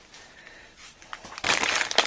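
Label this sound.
crinkling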